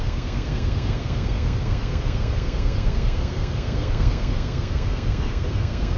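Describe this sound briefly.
Steady rushing noise of churning river water from a dam's outflow, with a deep rumble of wind on the microphone.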